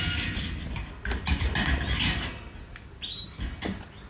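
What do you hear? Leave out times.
Pet canaries.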